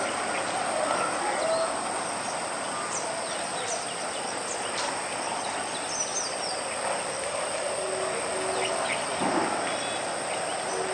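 Steady outdoor background noise with scattered faint, brief bird chirps.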